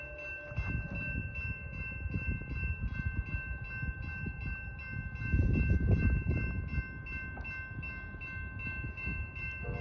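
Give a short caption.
Railroad crossing bells ringing steadily with rapid strikes while an approaching Amtrak train's horn sounds the grade-crossing signal: two long blasts, a short one.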